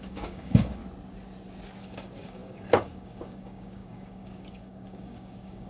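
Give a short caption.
A few short knocks and light clicks over a steady low hum.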